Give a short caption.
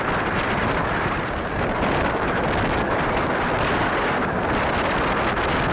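Wind rushing over the microphone at the open window of a moving 15-inch gauge miniature railway train, over the steady running noise of the carriage on the track.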